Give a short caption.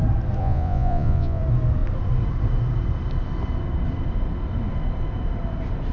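A Kanazawa Seaside Line rubber-tyred automated guideway train running with a steady low rumble.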